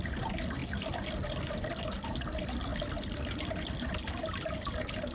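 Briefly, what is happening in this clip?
Aquarium water running and trickling steadily, with a constant fine crackle of splashing.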